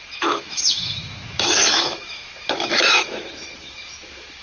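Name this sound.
spatula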